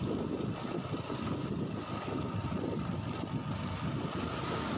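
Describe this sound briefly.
Vehicle engine running steadily while driving.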